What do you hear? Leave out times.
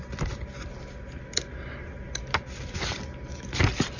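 Paper booklets and glossy cards being handled and shuffled.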